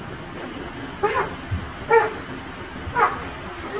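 A series of short, high-pitched cries, one about every second, each a brief pitched call rising and falling.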